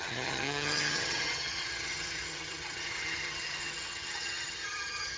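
A power tool's motor spinning up with a rising whine, then running steadily over a harsh, hissing noise.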